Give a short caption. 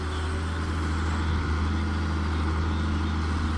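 Diesel engines of a wheeled excavator and a tractor running steadily at work while sand is dug and loaded.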